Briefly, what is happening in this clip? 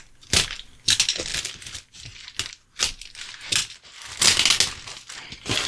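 Grey plastic mailer bag crinkling and tearing as it is pulled off a cardboard box: a run of sharp crackles.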